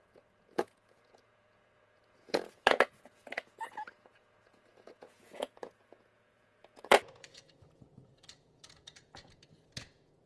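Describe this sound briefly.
Wire strippers at work on electrical wire: irregular sharp clicks and snips of the jaws cutting and pulling off insulation, with short rustles of the wires being handled.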